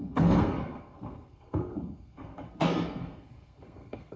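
Front bumper cover being handled and pushed into place on a car: two loud knocks, the first near the start and the louder one, the second about three seconds in, with a few lighter taps between.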